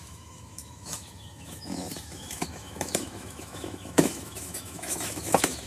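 Cardboard shipping box being opened by hand: flaps pulled open and handled, with rustling and a scatter of sharp taps and knocks, the loudest about four seconds in.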